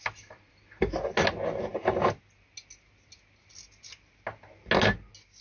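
Small fly-tying tools and materials being handled on the bench: a few separate clinks and rustles, loudest about one and a half seconds in and again about five seconds in.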